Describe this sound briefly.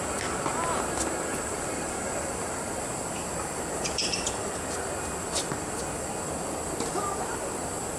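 Tennis balls struck by rackets in a rally.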